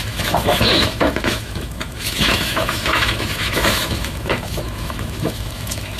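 Paper rustling as the pages of a paperback book are handled and turned, loudest about half a second in, then faint scattered rustles.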